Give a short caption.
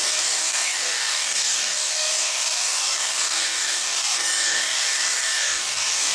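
Handheld angle grinder running without a break as its disc grinds away monkeypod wood to rough out a carving. Its whine wavers and dips in pitch as the disc bites into the wood, over a steady rasping hiss.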